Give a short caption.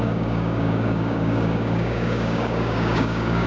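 New Holland TC compact tractor engine running steadily, a constant low hum, with a few faint knocks.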